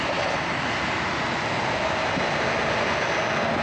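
Steady wash of distant engine noise, growing gradually louder.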